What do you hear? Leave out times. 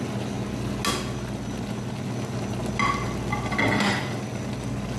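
A spatula stirring chopped purslane into lentils in a cooking pot, knocking and scraping against the pot several times, over a steady low hum.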